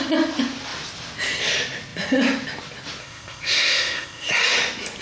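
A man and a woman laughing: short voiced chuckles near the start and again about two seconds in, then breathy exhaled laughs around three and a half and four and a half seconds in.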